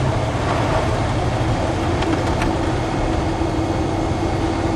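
Steady engine and road noise inside a car's cabin as it drives slowly along a street.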